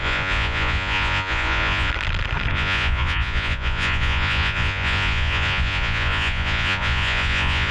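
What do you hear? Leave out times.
Racing kart engine running at speed, recorded by an onboard camera, under heavy wind rumble on the microphone. The engine note rises and falls faintly as the kart goes through the corners.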